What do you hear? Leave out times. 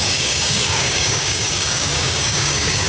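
Loaded coal hopper cars rolling past steadily: steel wheels rumbling and clacking over the rail joints, with a thin high-pitched wheel squeal running over it.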